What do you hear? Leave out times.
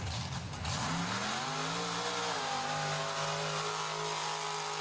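Mega truck's engine rumbling at low revs.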